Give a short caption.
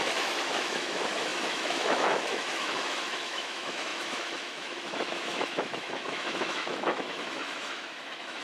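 Freight cars rolling past on steel rails, wheels clacking over the track.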